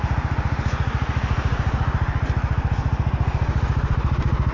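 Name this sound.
motorcycle engine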